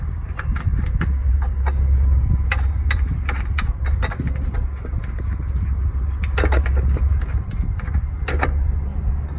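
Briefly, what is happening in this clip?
Irregular metallic clicks and rattles of a wrench working the 13 mm bolts that hold a Vespa PX200 seat, over a steady low rumble.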